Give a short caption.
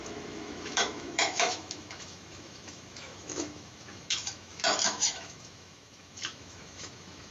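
Eating by hand from a stainless-steel compartment plate: scattered sharp clicks and clinks in small clusters, from fingers working the rice against the steel and from chewing.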